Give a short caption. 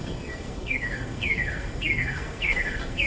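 A bird calling.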